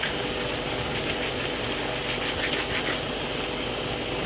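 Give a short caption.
Kitchen sounds: a steady low hum with a few light clicks and knocks of kitchenware as dumplings are shaped over a glass bowl and added to a steel soup pot.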